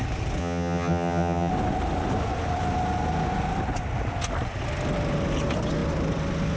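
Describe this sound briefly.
Go-kart engine heard onboard at racing speed, its revs rising and falling several times as it brakes and accelerates through corners.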